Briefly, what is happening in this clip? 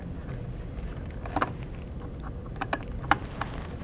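Scattered light clicks and ticks of a small screwdriver working the screw of a plastic screw-terminal block as a power wire is fastened in it, over a faint steady room hum.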